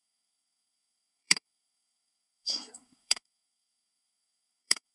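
Three sharp computer mouse clicks, each a quick press-and-release, about a second and a half apart, with a brief rustle just before the second.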